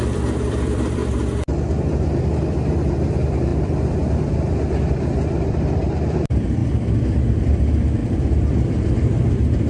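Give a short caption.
Dirt late model race cars' V8 engines running loud.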